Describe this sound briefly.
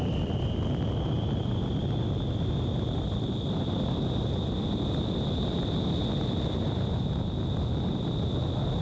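Vertical wind tunnel's rushing airflow buffeting the microphone.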